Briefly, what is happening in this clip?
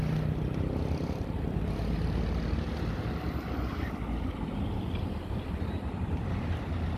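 City street traffic.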